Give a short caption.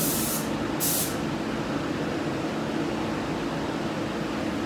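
Paint spray gun hissing in bursts as the first coat goes onto an MGB body.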